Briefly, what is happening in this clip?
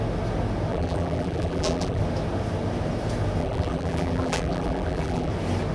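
A steady low machine hum, with a few light clicks as cans and cups are handled.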